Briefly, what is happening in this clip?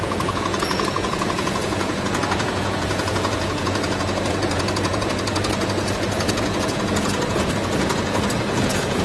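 Automatic bottle filling and capping line running: conveyors and capping machinery clattering, with rapid clicking over a steady low hum.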